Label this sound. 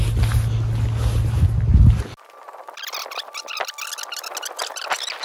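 wind noise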